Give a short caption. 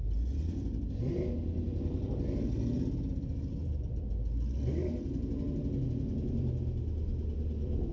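Ford Mustang's engine running close by at low speed, a steady low rumble whose pitch rises and falls with the throttle.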